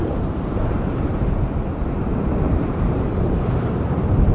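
Steady wind rumble on the microphone over waves washing against coastal rocks.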